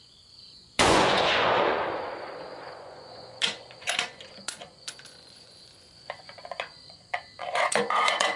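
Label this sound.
rifle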